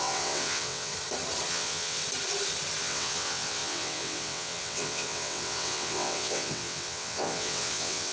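Chopped tomatoes and green peas sizzling in oil in an aluminium kadai while a slotted metal spatula stirs them, scraping and knocking on the pan now and then. The sharpest knock comes near the end.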